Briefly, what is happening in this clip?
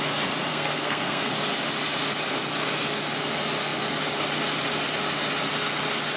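Steel-cutting torch hissing steadily as it cuts through the bridge's steel girders, with an engine running underneath.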